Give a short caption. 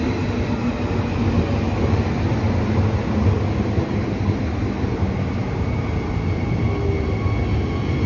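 Regio 2N double-deck electric train passing close by.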